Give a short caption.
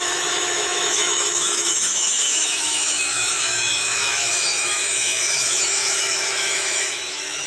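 Kobalt jobsite table saw with its blade tilted to 45 degrees, running and ripping a wooden board to a bevel. A couple of clicks come first.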